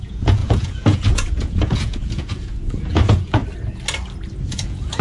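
Irregular knocks and thumps, several a second, as a Highfield inflatable dinghy is hauled up by ropes onto a boat's stern davits, with its hull and fittings bumping.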